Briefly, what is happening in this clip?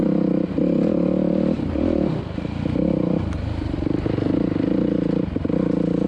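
Dirt bike engine running under load on a rough trail, its pitch rising and falling as the throttle opens and closes. Two sharp clicks come later on.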